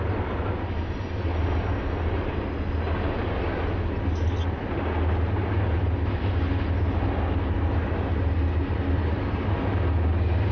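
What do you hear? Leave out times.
BNSF diesel freight locomotives passing at a distance: a steady low engine rumble.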